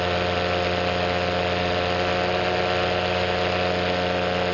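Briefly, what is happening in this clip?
Ultralight aircraft engine running steadily in flight, a constant hum whose pitch does not change.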